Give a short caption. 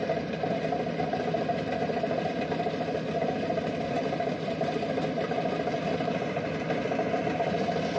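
Rice combine harvester's engine running steadily as the machine cuts through the paddy.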